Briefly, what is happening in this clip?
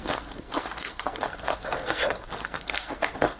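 Close-miked chewing and eating sounds of a person eating from a bowl with chopsticks: irregular small clicks and mouth noises.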